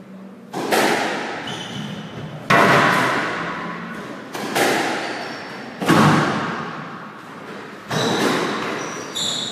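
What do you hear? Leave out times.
Squash rally.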